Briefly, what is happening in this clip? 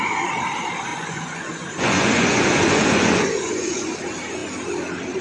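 A bus running as it moves past.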